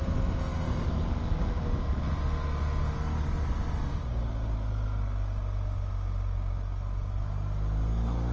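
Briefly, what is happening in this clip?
BMW R1250GS boxer-twin engine running at road speed under heavy wind rush on the microphone.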